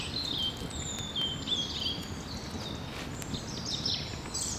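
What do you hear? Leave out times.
Small birds chirping in the woods over a wood fire crackling in a small camp stove.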